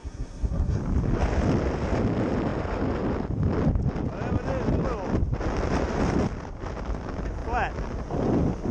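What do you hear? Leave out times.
Wind buffeting the microphone in gusts over the wash of surf on the beach, with a few light clicks and knocks.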